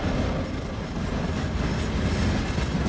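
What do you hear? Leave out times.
Siemens ER20CF diesel locomotive hauling a freight train past.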